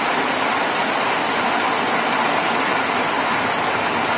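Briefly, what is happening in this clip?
Heavy rain falling in a steady downpour, an even rushing hiss.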